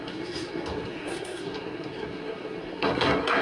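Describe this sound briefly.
Table football in play: sharp knocks of the ball against the plastic players and the table walls, and the rods clattering in their bearings.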